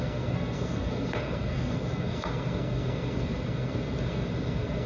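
A chef's knife cutting through a carrot onto a plastic cutting board: two sharp chops about a second apart, over a steady low hum.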